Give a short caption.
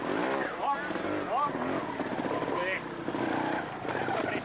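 Two-stroke Gas Gas trials motorcycle blipping its throttle in several short revs as it clambers over rocks, over a steady murmur of spectators' voices.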